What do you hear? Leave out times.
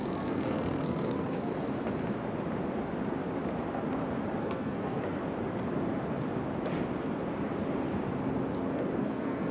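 Steady open-air city ambience.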